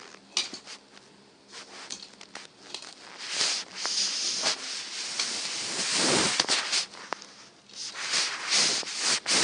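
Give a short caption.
Die-cast toy cars being knocked and crashed together on carpet, with repeated hissing, crashing bursts of noise between the sharp knocks.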